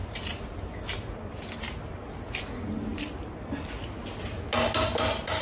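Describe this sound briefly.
Steel spatula working in a kadhai of thick curry.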